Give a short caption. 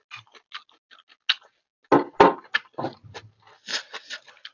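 A person eating fried tofu and rice close to the microphone: chewing with many small wet clicks and mouth smacks, and a few short noisy bursts.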